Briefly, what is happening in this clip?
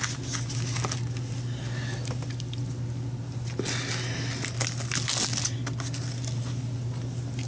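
Plastic meat packaging crinkling and tearing in short rustles as raw pork chops are taken out and laid into a slow cooker, over a low steady hum.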